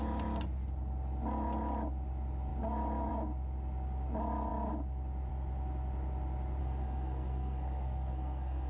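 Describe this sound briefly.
Heavy wrecker's engine running steadily with the hydraulics engaged.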